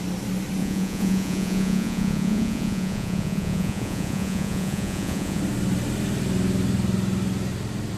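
Steady low mechanical hum of a running motor, swelling a little about one and a half seconds in and again near the end.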